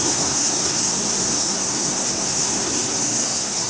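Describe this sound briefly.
Swollen, muddy river in flood rushing over and around rocks, a steady loud sound of turbulent water.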